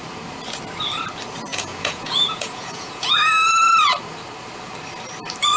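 Young kitten mewing: a few small high squeaks, then one long, high mew about two and a half seconds in and a shorter one near the end.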